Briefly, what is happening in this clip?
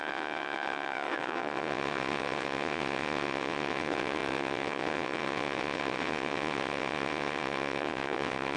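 Geared headstock of a Toolmex TUR-630A engine lathe whining steadily as the spindle turns.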